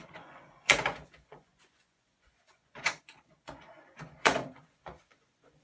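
Hinged fold-down table on the front of a Murphy bed being folded shut: five knocks and clunks as the top and legs swing down, the loudest about a second in and again about four and a half seconds in, with lighter handling noises between.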